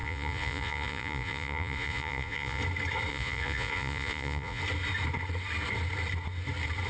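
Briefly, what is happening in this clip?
Steyr pulling tractor's diesel engine running hard under full load as it drags the pulling sled.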